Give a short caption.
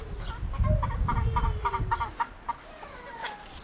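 Chickens clucking.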